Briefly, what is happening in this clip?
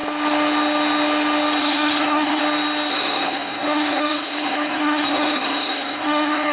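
6-inch bench grinder fitted with Razor Sharp Edge paper wheels running with a steady hum, while a hunting knife's edge is drawn across the spinning paper wheel in light passes, rubbing as the edge is polished and its burr worked off.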